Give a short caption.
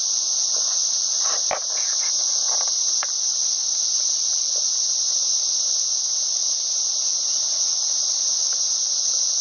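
Steady, high-pitched chorus of insects such as crickets, an unbroken shrill drone.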